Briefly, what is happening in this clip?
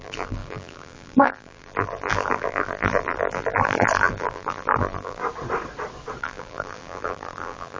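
A dog panting rapidly with its mouth open, in several bouts separated by short lulls.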